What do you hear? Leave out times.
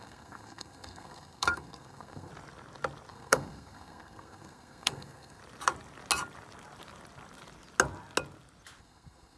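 Kale and canned fish stir-frying in a wok: a low sizzle, with the spatula scraping and knocking sharply against the pan at irregular intervals.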